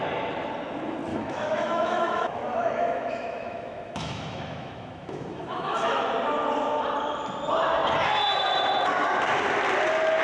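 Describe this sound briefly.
Volleyball rally in a gymnasium hall: the ball struck and hitting the floor with sharp slaps and thuds, several times, amid shouting voices of players and spectators that echo in the hall.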